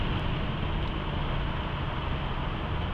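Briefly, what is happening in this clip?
Inside the cabin of a 1997 Buick LeSabre coasting off the throttle: steady road and tyre noise with wind, the engine note dropped away, slowly getting quieter as the car slows into a curve.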